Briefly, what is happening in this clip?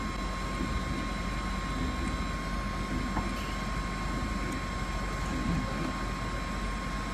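Automatic soldering robot at work: a steady mechanical hum and hiss with a constant high-pitched whine.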